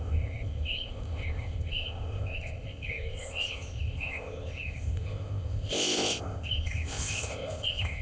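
Several birds chirping in short, quick calls over a low background rumble. About six seconds in, a person sneezes, then sniffs, a sign of hay-fever allergies.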